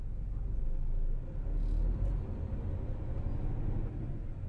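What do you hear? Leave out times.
Hino Selega LKG-RU1ESBA coach's diesel engine and road noise heard from inside the moving bus.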